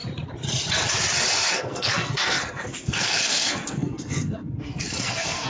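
City street traffic: vehicles passing with a low engine rumble, and two loud rushing swells, one about half a second in and one just past two and a half seconds in.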